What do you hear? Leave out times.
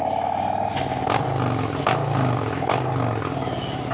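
2017 Harley-Davidson Road Glide Special's Milwaukee-Eight 107 V-twin, freshly started, idling with a steady pulsing beat.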